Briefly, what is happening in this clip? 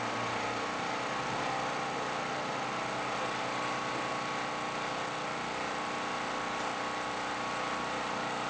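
Steady background din among festival food stalls, with a mechanical, engine-like hum.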